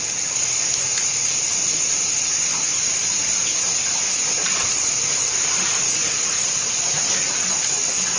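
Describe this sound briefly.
Open wood fire burning.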